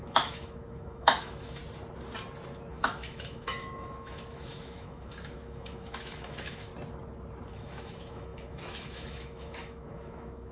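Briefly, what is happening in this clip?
Knife cutting butter on a wooden cutting board.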